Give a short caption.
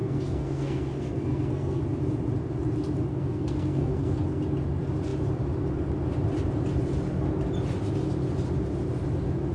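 Steady running rumble heard inside a moving Swiss SBB panorama passenger coach.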